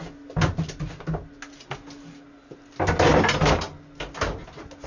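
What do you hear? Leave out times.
A boat's alcohol stove-oven being set down into a plywood enclosure and its mounting brackets: a string of separate knocks, clunks and scrapes.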